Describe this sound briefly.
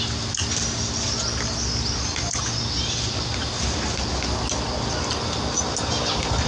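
Eating sounds: a metal spoon clicking against a ceramic bowl and chewing, heard as scattered sharp clicks.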